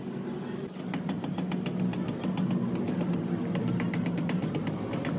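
A small machine running with a steady low hum. About half a second in, rapid, even clicking starts, about five or six clicks a second, and continues.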